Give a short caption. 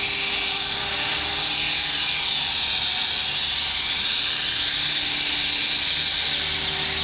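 Honey Bee King 3 electric RC helicopter hovering: the steady high whine of its electric motor and gears with the buzz of the main rotor, its pitch wavering up and down as the throttle is worked. Its chipped main blades are patched with scotch tape and balanced.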